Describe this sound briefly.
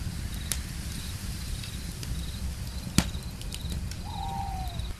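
Crickets chirping in a steady rhythm over a low rumble, with the crackle of a campfire and its sharp pops.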